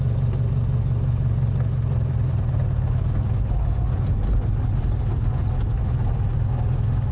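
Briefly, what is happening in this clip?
Racing lawn mower's Briggs & Stratton twin-cylinder engine running steadily while the mower drives along, a loud, even low drone.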